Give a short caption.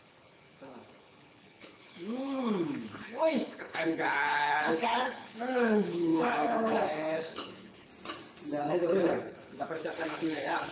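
Water spinach and tempeh sizzling in a wok.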